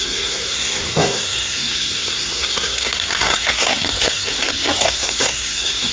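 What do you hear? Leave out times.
Pot of rice noodles and cabbage simmering in water.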